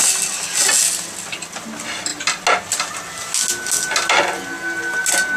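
Tableware at a meal: knives scraping and tapping on plates, cups and packaging handled, with scattered sharp clinks, the loudest about two and a half and four seconds in. A faint steady high tone sounds through the second half.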